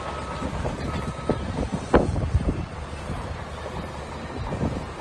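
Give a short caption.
Shantui bulldozer's diesel engine running steadily.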